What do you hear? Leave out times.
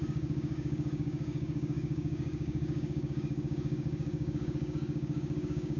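Suzuki Gixxer SF 250's single-cylinder engine idling steadily through a full aftermarket exhaust with a modified muffler.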